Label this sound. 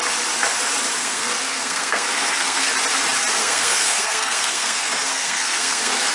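model train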